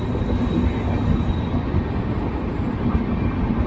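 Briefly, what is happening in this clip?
Empty passenger coaches hauled by a WAP-7 electric locomotive rolling past in a shunting move.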